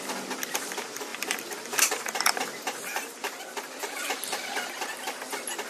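Parts of a stripped-down alternator, its stator and metal housing, clicking and scraping against each other as they are handled: a busy run of irregular light clicks, loudest about two seconds in.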